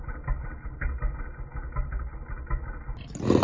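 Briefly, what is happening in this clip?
Miniature two-cylinder four-stroke boxer gasoline engine model (3.2 cc, single carburettor) running steadily.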